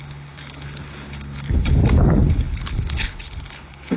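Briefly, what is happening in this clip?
Scattered light clicks and taps of kitchen handling over a steady low hum.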